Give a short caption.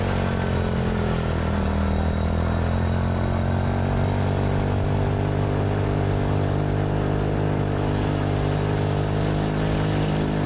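A vehicle engine running while under way, its pitch rising and falling as the throttle changes, with road noise and a couple of faint clicks.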